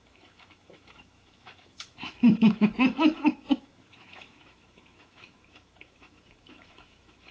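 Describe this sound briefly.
Close-miked chewing of king crab meat: soft wet mouth sounds and small clicks.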